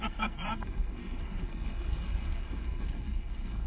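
Luge cart rolling fast down a concrete track: a steady low rumble of its wheels on the concrete.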